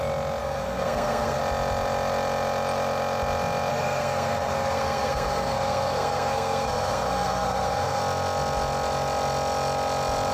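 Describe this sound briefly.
Izumi 3/4 HP 9-litre electric air compressor running steadily with a constant hum, pumping up its tank.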